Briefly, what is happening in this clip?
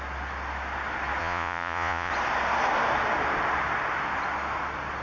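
Passing traffic.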